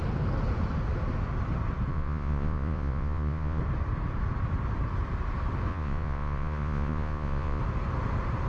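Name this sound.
truck engine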